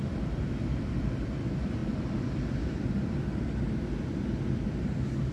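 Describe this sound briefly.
Steady low rumble and hum heard inside a standing electric train carriage.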